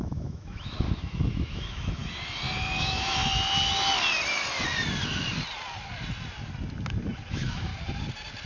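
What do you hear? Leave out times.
Radio-controlled cars racing on asphalt, their small motors whining up and down in pitch as they speed up and slow down in repeated passes, over low wind rumble on the microphone.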